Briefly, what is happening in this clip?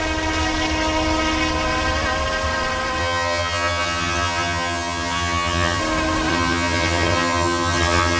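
Small electric scale RC helicopter (UH-60 Black Hawk model) hovering, with a steady whine from its motor and rotor. The pitch wavers slightly as it holds position.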